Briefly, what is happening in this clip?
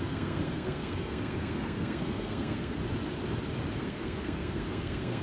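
Steady rushing of a small stream's water close to the microphone.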